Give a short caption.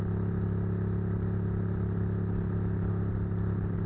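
Ducati GT1000's air-cooled L-twin engine with Termignoni exhaust running under way, picked up close above the pipes.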